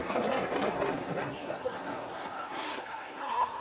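Voices shouting on a football pitch during play: short calls from several people, with a rush of louder noise over the first second and a half.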